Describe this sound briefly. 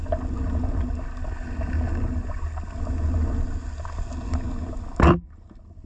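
Underwater noise heard through a camera housing during a night dive: a constant low rumble of water moving past.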